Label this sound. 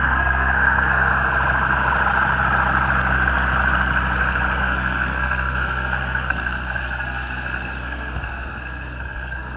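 airplane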